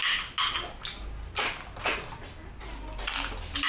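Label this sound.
slurping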